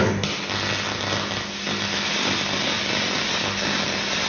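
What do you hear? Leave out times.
Electric arc welding on an aluminium frame: a steady crackling hiss over a low hum.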